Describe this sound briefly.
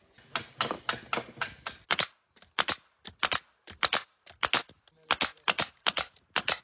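Battery-powered nail gun firing nails through a wooden block into wall sheathing.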